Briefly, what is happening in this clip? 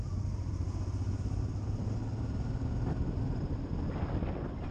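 Motorcycle engine running at a steady cruising speed under way, heard from the rider's seat as a low, steady hum.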